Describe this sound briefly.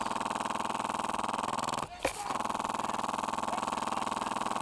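Airsoft electric rifle (AEG) firing on full auto in long sustained bursts, its gearbox making a loud, steady buzz. The buzz breaks off briefly a few times between bursts.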